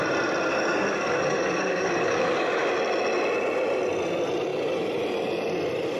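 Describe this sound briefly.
Steady engine-like running sound from a radio-controlled MAN truck model as it pulls a long heavy load.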